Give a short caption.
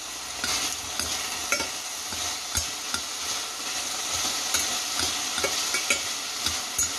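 Beef steak cubes and vegetables sizzling in a hot stainless steel pan, with steady frying hiss, while metal tongs and a spoon stir and toss them, clicking and scraping against the pan many times.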